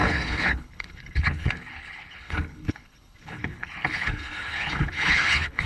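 A cast with a baitcasting reel: line runs off the spool in a rush of noise at the start. Then come handling and reeling sounds from the reel, with a sharp click about one and a half seconds in.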